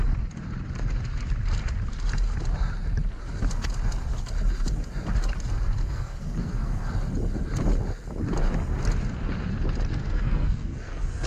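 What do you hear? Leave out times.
Wind buffeting the microphone of a fast-moving downhill mountain bike, over a constant rattle and clatter of tyres on a stony dirt trail and the bike's chain and frame knocking over bumps.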